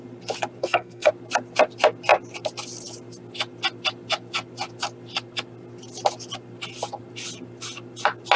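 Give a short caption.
Ink pad dabbed and rubbed along the edges of a card panel: a run of irregular light taps and short scuffs.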